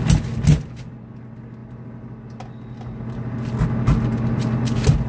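Metal push-down vegetable chopper knocking and clacking as a bell pepper is set in and pressed through the blade grid: two sharp knocks within the first second, then two more near the end. A low steady hum runs underneath.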